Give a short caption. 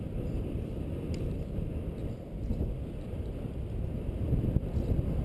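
Wind buffeting the microphone of a helmet camera on a moving bicycle: a steady low rumble.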